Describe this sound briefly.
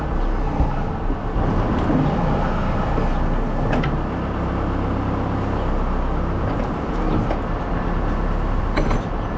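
Backhoe engine running under hydraulic load, its pitch rising and falling as the boom and bucket are worked to push a tractor tire's bead off the rim. There are a few sharp knocks along the way.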